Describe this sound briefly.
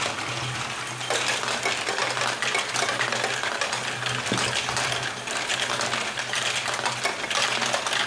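LEGO Great Ball Contraption modules running: a dense, continuous clatter of small plastic balls rolling, dropping and knocking through LEGO tracks, lifts and wheels.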